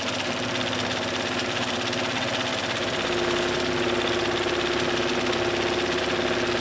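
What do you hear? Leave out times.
A 1957 Necchi Supernova Automatica electric sewing machine running steadily, stitching a cam-driven decorative pattern.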